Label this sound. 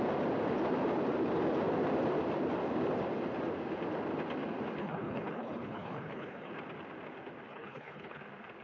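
train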